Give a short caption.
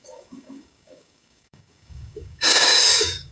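A person breathing out audibly.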